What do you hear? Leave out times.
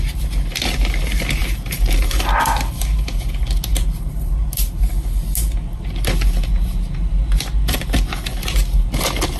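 Clear plastic packaging bags crinkling and rustling as they are handled, a steady run of small irregular crackles.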